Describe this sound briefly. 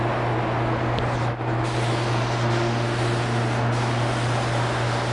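Spray gun spraying paint: a steady hiss over the constant hum of its air supply.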